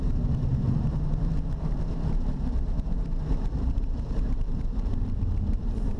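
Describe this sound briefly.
Car engine heard from inside the cabin at track pace, its note climbing under acceleration and dropping as it eases off for corners.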